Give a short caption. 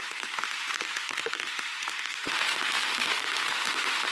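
Steady patter of rain.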